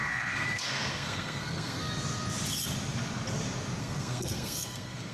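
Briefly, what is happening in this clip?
Clinks and knocks of weight plates being handled as a barbell is unloaded and reloaded, a few scattered strikes over a steady room hum.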